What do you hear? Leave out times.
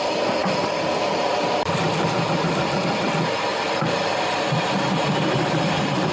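A steady hiss-like running noise with scattered sharp knocks and scrapes as a marking gauge is worked along pine boards.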